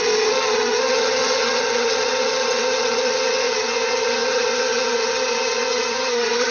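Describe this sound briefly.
Quadcopter's electric motors and propellers whining steadily, heard close from the onboard camera.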